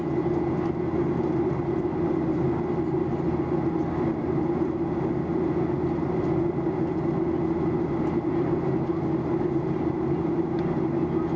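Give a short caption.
Steady in-flight cabin drone of a Boeing 737-800, heard inside the cabin at a window seat over the wing: CFM56-7B turbofan engine and airflow noise, with a thin steady whine above the rumble.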